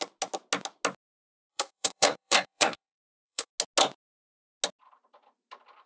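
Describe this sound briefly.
Small magnetic balls clicking and clacking as they snap together, in quick clusters of sharp clicks as strips of balls are pressed onto a wall of balls.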